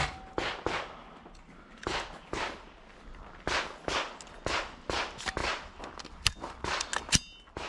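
Footsteps on gravel and a perforated steel grating plate, a string of sharp knocks about two a second. Near the end come two loud metallic clicks, the second with a brief ring, as the pistol-calibre carbine is handled.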